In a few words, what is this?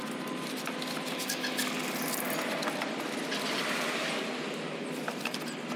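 car washing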